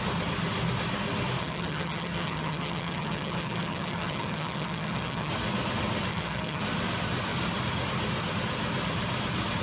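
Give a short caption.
Homemade magnet-coupled crankshaft machine driven by a small 12 V DC electric motor, running steadily with a mechanical whir.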